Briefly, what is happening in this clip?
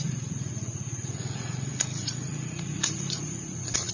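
Hand pruning shears snipping suckers at the base of a pomegranate tree.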